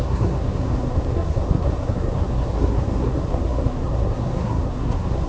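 Renault Trafic's Blue dCi 170 diesel engine running, a steady low rumble heard inside the van's cab.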